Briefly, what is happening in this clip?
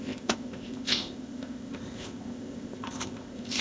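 Pizza baking in a home oven: irregular sharp ticks and crackles over a steady low hum.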